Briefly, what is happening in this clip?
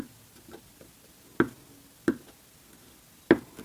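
Wooden craft stick poking into a jar of clear slime, making a string of separate sharp sticky clicks and pops, about seven in all.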